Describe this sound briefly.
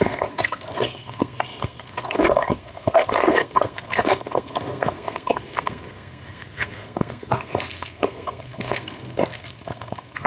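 Close-miked mouth sounds of a man eating rice with mutton fat curry by hand: biting and chewing with many short wet clicks and smacks.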